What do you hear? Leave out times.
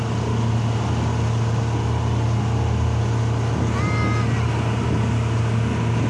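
Tour boat's motor running at a steady drone under way, with water rushing past the hull.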